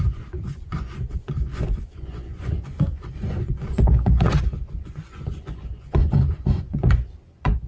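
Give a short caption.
Handling noise from fitting Farmertec MS660 clone chainsaw parts together by hand: scattered clicks, knocks and thunks of plastic and metal parts.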